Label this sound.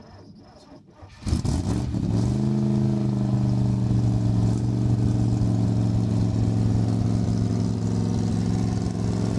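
truck engine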